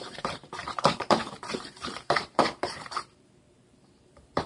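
A fork mixing raw egg and chopped vegetables in a bowl, making quick, uneven clicking taps and scrapes against the bowl for about three seconds. Then it stops, with one more tap near the end.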